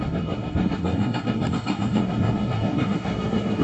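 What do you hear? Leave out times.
Ex-NCC WT class 2-6-4T steam tank locomotive No. 4 working hard up a gradient with a passenger train, its exhaust beating rapidly and growing louder as it comes past.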